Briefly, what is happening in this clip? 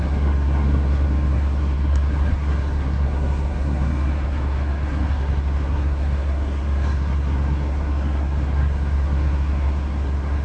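Railway overhead-line maintenance car idling.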